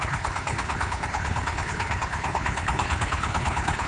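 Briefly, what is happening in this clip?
Single-cylinder diesel engine of a home-built mobile circular-saw vehicle running with a fast, even thumping while the vehicle is driven on a test run.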